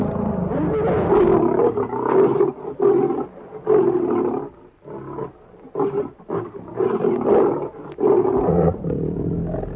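Lion roaring: a string of deep calls, the later ones shorter and closer together.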